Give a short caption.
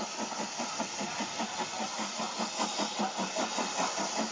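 Steam locomotive working a train: a rapid, even beat of exhaust chuffs over a hiss of escaping steam, growing louder as it comes closer.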